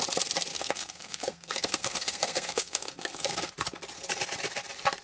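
Plastic stretch wrap and packing tape on a cardboard parcel crinkling and tearing as they are cut and pulled open with a knife: a dense run of crackles and small clicks, dropping away briefly near the end.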